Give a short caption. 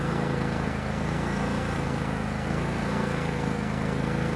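Riding lawn mower's engine running steadily at an even speed.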